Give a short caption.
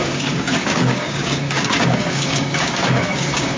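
James Burn automatic punching machine running.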